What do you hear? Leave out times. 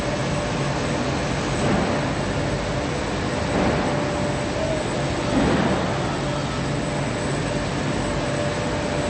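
Clear plastic-film (cellophane) winding machinery running steadily on a factory floor: a constant mechanical din with a steady high whine.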